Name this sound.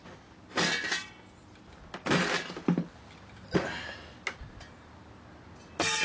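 scrap metal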